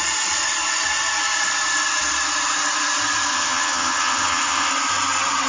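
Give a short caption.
A café drink-making machine running steadily: a continuous whir with a few faint tones that drift slightly in pitch.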